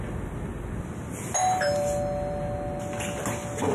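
Two-tone doorbell chime about one and a half seconds in: a higher note, then a lower one, both ringing on. A soft thump follows near the end.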